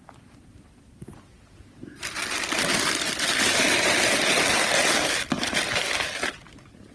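Tissue paper crinkling and rustling as a hand rummages through packing in a cardboard box. It starts about one and a half seconds in, lasts about four seconds, and stops; there are a few faint ticks before it.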